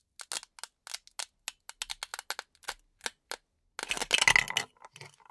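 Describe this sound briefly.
Velcro on toy play-food fruit being torn apart as a knife slices the pieces apart or knocks them off a velcro disc: a run of short crackly rips and clicks in separate bursts.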